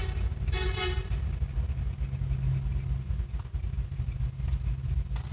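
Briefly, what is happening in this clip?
Road traffic rumbling steadily.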